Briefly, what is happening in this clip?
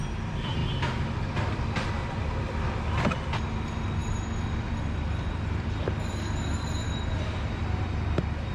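Steady street traffic noise, with a few sharp taps of a knife against a wooden cutting board.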